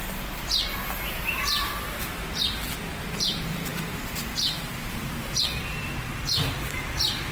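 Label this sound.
bird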